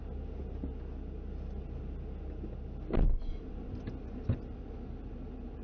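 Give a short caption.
Steady low rumble of a stationary vehicle, broken by a few sharp clunks.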